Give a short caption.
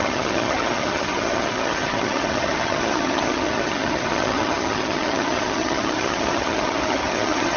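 Flowing stream water rushing steadily over rocks, with a faint high-pitched shrill that swells and fades several times.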